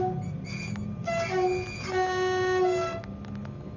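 RER electric train's two-tone horn sounding a run of blasts, short ones switching between a low and a higher note, then a longer low blast of about a second that stops a little after three seconds in, over the train's steady low running rumble.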